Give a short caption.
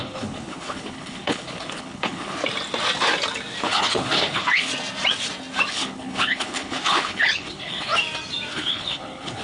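Scattered clicks, knocks and rustles from glass plates, bottles and trays being handled.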